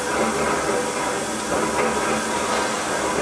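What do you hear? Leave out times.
Steady machinery noise of a hot-forging shop: a continuous hiss and hum with a few faint tones, and no press strike.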